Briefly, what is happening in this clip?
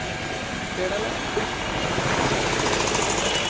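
An engine running steadily with a fast, even pulse, with faint voices in the background.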